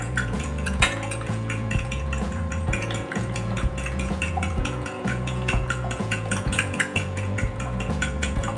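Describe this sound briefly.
Eggs being beaten with a metal spoon in a glass bowl.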